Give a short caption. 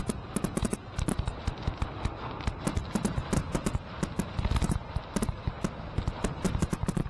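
Class B display fireworks finale.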